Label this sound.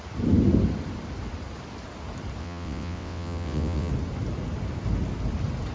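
thunderstorm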